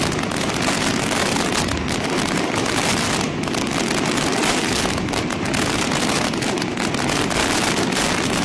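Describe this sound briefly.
A dense barrage of aerial firework shells bursting in rapid succession, the reports crowding into a continuous rumble: the closing barrage of a fireworks display.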